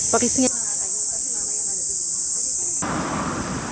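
Cicadas buzzing, a steady high-pitched shrill that drops away about three seconds in.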